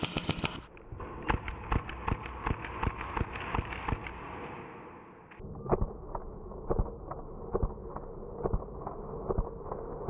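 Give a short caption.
Airsoft guns firing in a close-quarters exchange.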